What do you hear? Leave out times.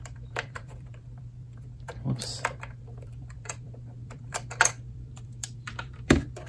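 Scattered light plastic clicks and taps from the clear plastic number-card cover of a Cortelco Patriot II desk phone being handled and pressed into its slot.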